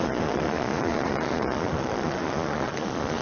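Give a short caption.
Ocean surf breaking and washing over a rock shelf, a steady rush of waves, with a few faint clicks.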